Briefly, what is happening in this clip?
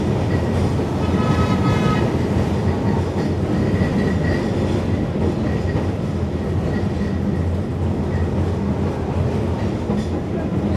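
Kolkata tram car running on its rails, a steady loud rumble and clatter of the wheels and car body heard from inside the car.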